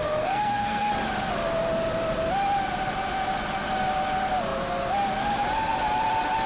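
Mini FPV quadcopter's Emax RS2205 2600KV brushless motors and three-blade propellers whining steadily in flight. The pitch steps up and down every second or two with throttle changes and falls slightly near the end.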